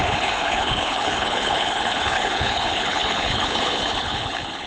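Battery-powered model locomotive and its coaches running along 45mm gauge garden railway track: a steady running noise with a few brief low thumps, fading out at the very end.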